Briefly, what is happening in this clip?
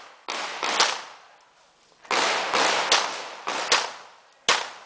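CZ 75 SP-01 pistol being fired rapidly, the shots mostly in quick pairs, each with a short echoing tail.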